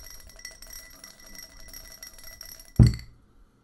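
A die rattling fast inside a shot glass shaken by hand, the glass ringing steadily with each knock. About three seconds in, the glass is slammed mouth-down onto the table with a loud thud, and the rattling stops.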